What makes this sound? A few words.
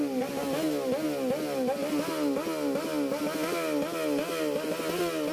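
motorcycle engine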